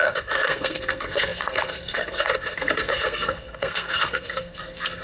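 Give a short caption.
Small product packaging being handled and opened by hand: scattered light clicks, scrapes and rustles of cardboard, faint at times.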